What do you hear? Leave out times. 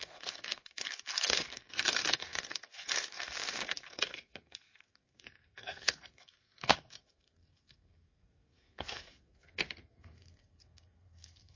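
Plastic retail packaging of a watch strap crinkling and rustling as it is handled.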